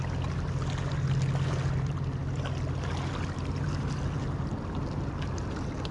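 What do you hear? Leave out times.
Sea water lapping and splashing against shoreline rocks, over a steady low rumble.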